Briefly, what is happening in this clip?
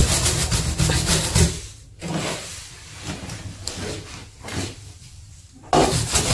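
Scrubbing brush scrubbed rapidly back and forth on the spa bath's surface around a jet nozzle.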